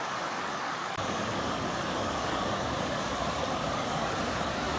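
River water rushing and cascading over sloping bare rock slabs, a steady rush of noise that becomes fuller and deeper about a second in.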